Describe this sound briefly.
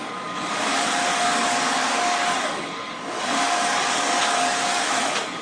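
Matan Barak wide-format printer printing.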